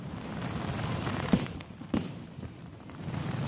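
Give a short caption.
Fireworks display.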